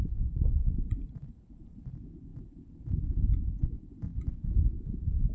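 A low, uneven rumble with no speech, dipping quieter for about a second near the middle.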